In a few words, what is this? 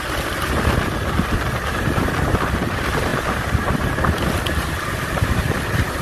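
wind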